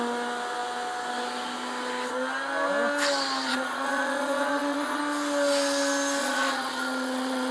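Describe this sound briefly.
Elektrosila-2 vacuum cleaner (1985, Soviet-made) switched on.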